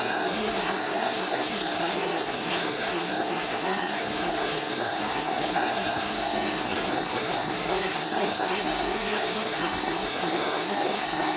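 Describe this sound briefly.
Tracked mobile impact crusher running steadily while crushing reinforced-concrete and ceramic demolition rubble: a loud, unbroken din of diesel engine and crushing.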